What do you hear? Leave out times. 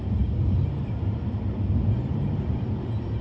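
Steady low rumble of a car's engine and tyres heard from inside the cabin while driving on a snow-covered road.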